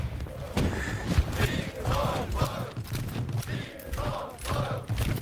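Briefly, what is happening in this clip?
Battlefield musket fire: ragged volleys and many scattered shots over a heavy low rumble.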